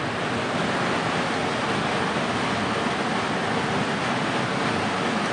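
A steady, even hiss of rushing noise at a constant level, with no distinct events in it.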